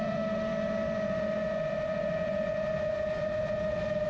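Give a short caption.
GepRC MOZ-7 long-range FPV drone's motors and propellers whining steadily in flight, heard from the camera on board.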